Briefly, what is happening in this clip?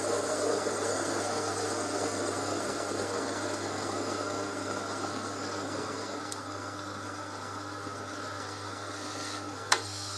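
Metal lathe running with a steady hum.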